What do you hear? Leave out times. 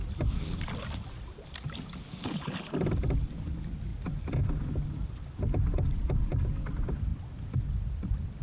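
Kayak paddle strokes splashing and dripping in choppy sea water, with gusty wind rumbling on the microphone.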